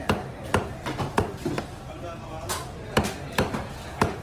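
Large curved chopping knife chopping yellowfin tuna on a wooden chopping block: a string of about ten sharp chops, two or three a second, with a short pause near the middle.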